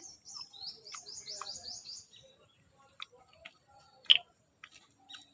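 A small bird chirping: a quick run of about ten short, rising, high-pitched notes, roughly five a second, lasting about two seconds. After it come a few faint clicks and one sharp click about four seconds in.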